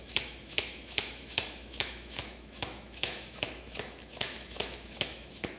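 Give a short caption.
A tarot deck being shuffled by hand.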